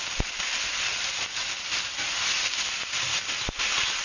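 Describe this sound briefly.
Stir-frying in a wok: chopped onion and aromatics sizzle in hot oil, and a metal spoon clinks and scrapes against the pan.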